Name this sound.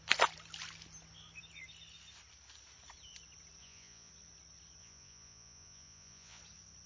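fish splash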